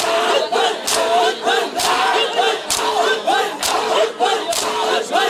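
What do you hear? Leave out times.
Crowd of mourners performing matam: open hands slap bare chests in unison.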